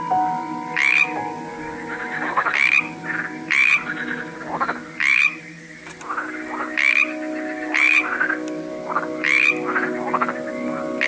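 Frogs croaking in a repeated series of short calls, about one every second or so.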